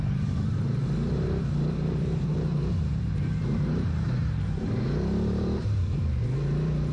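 Polaris Sportsman 850 XP ATV engine revving up and down again and again as the throttle is worked on a muddy trail, heard close up from the machine. The pitch rises and falls several times, and the sound drops out briefly near the end.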